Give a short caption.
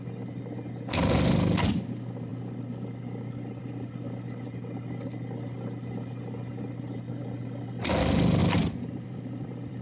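Brother industrial sewing machine.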